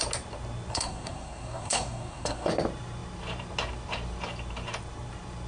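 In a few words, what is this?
wrench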